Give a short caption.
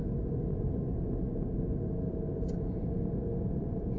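Steady low rumble inside a car's cabin, with a faint steady hum and a couple of brief soft hisses.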